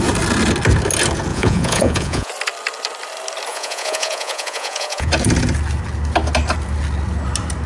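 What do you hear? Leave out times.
A 10 mm ratcheting wrench clicking as bolts are worked loose, with sharp metal clinks from the tool and bolts now and then.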